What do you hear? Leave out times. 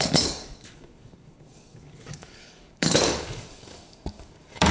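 A few short scraping strokes of a Japanese block plane across the edge of a plywood panel, with clicks and knocks of tools handled on a workbench.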